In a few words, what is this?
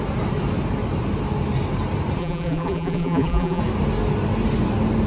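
electric locomotive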